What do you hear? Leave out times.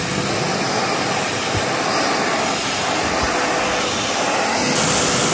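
Kärcher pressure washer running, its high-pressure water jet hissing steadily against the slats of a louvred roller shutter.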